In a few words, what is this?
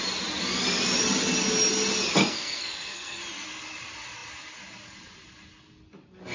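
power drill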